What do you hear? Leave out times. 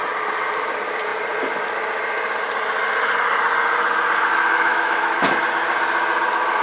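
MTH RailKing garden-scale model train running on the track.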